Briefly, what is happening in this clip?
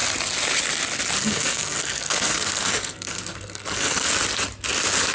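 Clear plastic packaging crinkling and rustling as hands pull and squeeze a garment's plastic bag.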